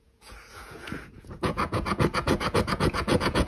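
A round scraper rubbing the latex coating off a Blazing Hot 7s scratch-off lottery ticket. The scraping comes in quick short strokes, about five or six a second, starting a little before halfway after a brief softer rustle.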